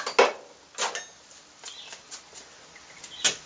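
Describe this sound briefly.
Metal parts and tools being handled on a workbench.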